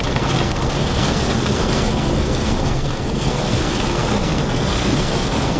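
Steady rain and wind on a moving car, heard from inside the cabin, with a low engine and road drone underneath.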